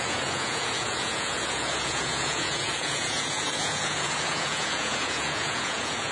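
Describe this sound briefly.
Steady rain falling on a wet road and puddles, a constant even hiss.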